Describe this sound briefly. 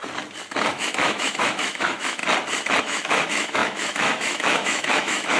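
Manual pull-cord vegetable chopper chopping tomato.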